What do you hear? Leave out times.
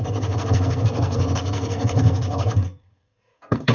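Rasping and scraping of workshop tool work: several short strokes.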